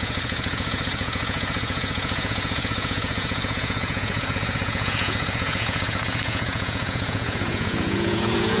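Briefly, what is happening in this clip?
1983 Kawasaki KZ440 LTD's parallel-twin engine idling steadily.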